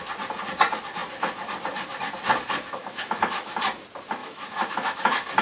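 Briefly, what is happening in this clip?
Boiled potato being grated on a metal box grater: repeated rasping strokes of the soft potato against the grater's blades.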